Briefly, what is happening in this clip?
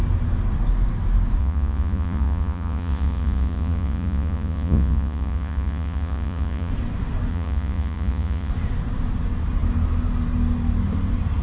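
Steady low rumble of a vehicle driving through city traffic.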